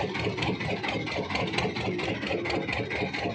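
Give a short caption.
Fishing boat engine running steadily, with a fast, even chugging.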